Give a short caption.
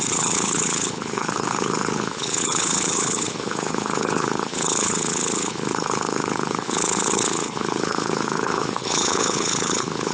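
Domestic cat purring steadily, swelling and easing in a slow, regular breathing rhythm.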